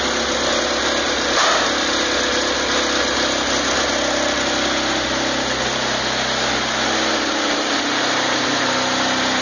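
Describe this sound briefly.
An 18-litre Ford GAA V8 tank engine, fuel-injected with twin Garrett turbochargers, running steadily on its very first start.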